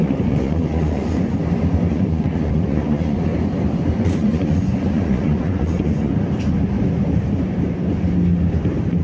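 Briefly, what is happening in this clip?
BKM-60102 tram running between stops, heard from inside the passenger saloon: a steady rumble of wheels on rails under a constant motor hum, with a few clicks of the wheels over rail joints.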